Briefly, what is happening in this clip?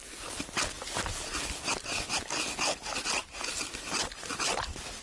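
Hand ice chisel (ice spud) chopping into lake ice.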